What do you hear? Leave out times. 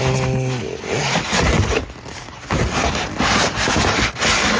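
A book being slid out of a stiff paper envelope, with the paper rustling and scraping and a few sharp crinkles.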